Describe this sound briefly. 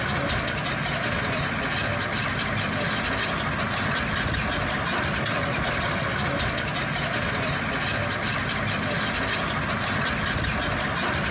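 Diesel engine of earthmoving machinery running steadily.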